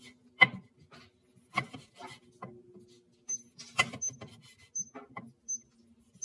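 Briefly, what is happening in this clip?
Kitchen knife slicing through a tomato onto a plastic cutting board.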